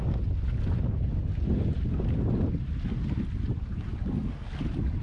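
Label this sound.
wind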